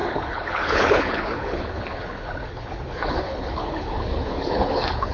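Sea water washing and trickling among shoreline rocks, a steady low wash, with a few small clicks as a 10-gram metal jig is handled and clipped onto the fishing line's snap, the sharpest about half a second in.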